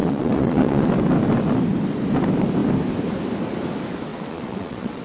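Black Sea surf breaking and washing up a sandy beach, with wind buffeting the microphone. The rush is loud for about three seconds, then eases off.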